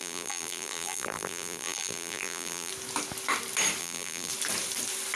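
Onion, garlic, green chillies and peanuts frying in oil in a kadai, sizzling as a spatula stirs them, with repeated scrapes and clicks of the spatula against the pan. A faint steady hum runs underneath.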